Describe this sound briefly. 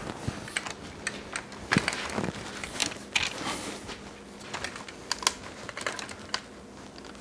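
Handling noise from a camera being picked up and carried: irregular clicks, taps and rubbing against the microphone.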